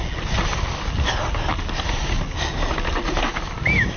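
Downhill mountain bike ridden fast over rough dirt and roots, heard from an onboard camera: steady tyre and wind rumble with constant rattling and clattering of the bike over bumps. A brief high squeak near the end.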